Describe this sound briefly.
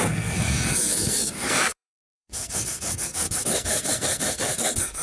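Pencil scratching over paper.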